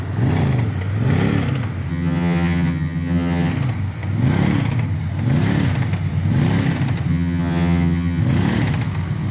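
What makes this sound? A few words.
UTV engine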